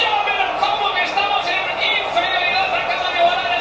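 Speech heard in the background, most likely the televised football match commentary playing in the room, continuous and somewhat muffled over a low steady haze.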